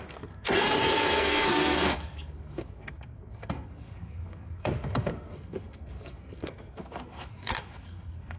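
Power tool whirring for about a second and a half as it spins out the 10 mm bolt holding the plastic timing-belt cover. Then scattered light clicks and knocks as the plastic cover is worked loose and lifted off.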